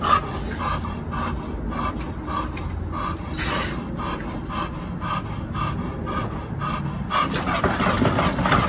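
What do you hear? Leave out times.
American pit bull terrier panting rhythmically as it walks on a dog carpet-mill treadmill, with the belt running underneath.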